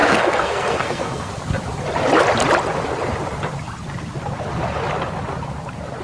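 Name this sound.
diesel engine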